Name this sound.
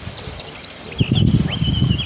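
horse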